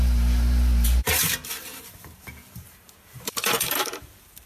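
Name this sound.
metal parts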